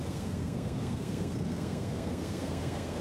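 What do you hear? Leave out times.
Kingfisher Fastcatch motor boat running at planing speed, its engine a steady low drone under the rush of spray and water off the hull, with wind buffeting the microphone.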